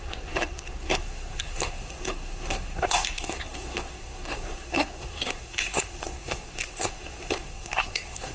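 Close-miked chewing and crunching of a mouthful of larb made of phak kan jong stems and freshwater snail meat. It comes as a string of irregular crisp clicks and crackles.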